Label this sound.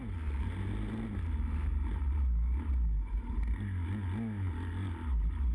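motorcycle engine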